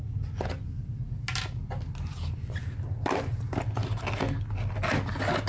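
A small blade cutting the seal on a cardboard box, then the cardboard lid being opened: scattered scrapes and a few sharp clicks, the loudest about three and five seconds in.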